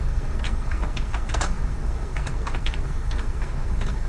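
Typing on a computer keyboard: a run of irregular key clicks as a short word is keyed in.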